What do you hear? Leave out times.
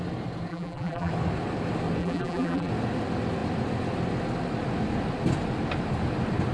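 Nissan Diesel KK-RM250GAN city bus's diesel engine running.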